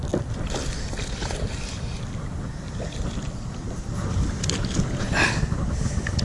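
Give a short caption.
Wind buffeting the action-camera microphone on a kayak, a steady low rumble.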